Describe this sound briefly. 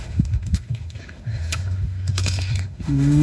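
Irregular sharp knocks and scrapes on wood, over a steady low rumble.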